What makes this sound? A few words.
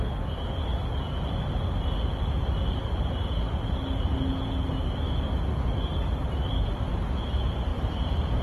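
night chorus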